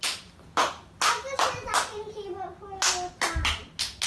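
Hand clapping: a few slow, uneven claps at first, then quicker, steadier claps at about three or four a second from about two and a half seconds in.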